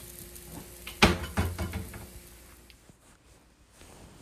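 Food sizzling in a hot pan on the stove. About a second in comes a sharp knock and a few quick clatters of a cooking utensil against the pan, then the sound quietens.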